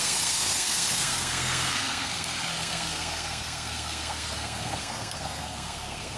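Cars driving slowly through a flooded street: a low, steady engine hum under the hiss of tyres pushing through shallow water, with the splashing hiss loudest in the first second or so.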